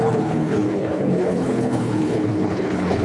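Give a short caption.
Race car engines running on the circuit, several notes overlapping.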